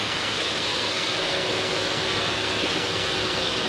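Steady drone of an Antonov An-2's nine-cylinder radial engine and propeller in cruising flight, heard inside the cabin as an even, unchanging rush of noise.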